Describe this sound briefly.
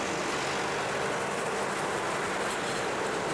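Tractors and cars driving past at close range in a steady stream of engine and road noise. Low engine tones shift as each vehicle goes by.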